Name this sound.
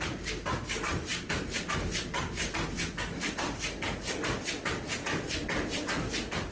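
footsteps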